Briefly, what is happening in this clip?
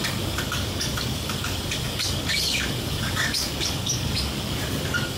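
Pacific parrotlet chattering to itself in short, high chirps.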